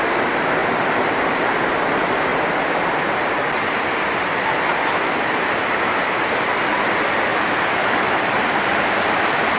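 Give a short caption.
Steady rush of fast-flowing mountain water from the river and a torrent over rubble.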